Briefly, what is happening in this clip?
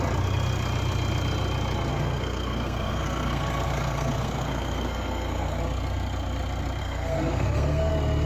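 JCB 3DX backhoe loader's diesel engine running as the machine works.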